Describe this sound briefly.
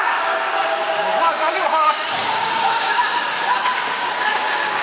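Ice hockey play in a crowded rink: a crowd of spectators chatting and calling out throughout, with occasional sharp knocks of sticks and the puck.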